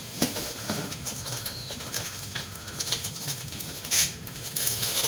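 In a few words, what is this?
dry leaves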